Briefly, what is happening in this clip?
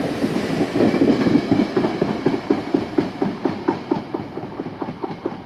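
SEPTA Silverliner IV electric multiple-unit train pulling out and accelerating past.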